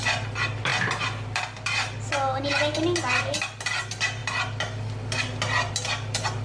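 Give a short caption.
A utensil scraping and tapping against a nonstick frying pan, stirring chopped garlic in oil.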